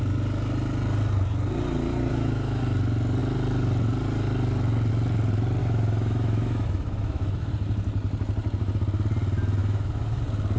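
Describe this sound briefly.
Honda sport ATV's single-cylinder four-stroke engine running steadily at low to middling revs.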